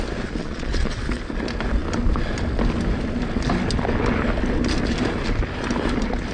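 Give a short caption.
Mountain bike rolling along a dirt trail: a steady rush of tyre and trail noise, with the bike rattling in frequent small clicks and knocks.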